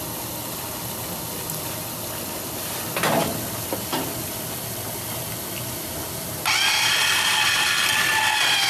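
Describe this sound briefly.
Cola pouring and fizzing into a glass from a solenoid dispensing valve, a steady faint hiss.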